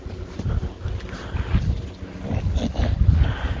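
Several American Bully dogs breathing and moving about close to the microphone, irregular and fairly faint, over a low rumble.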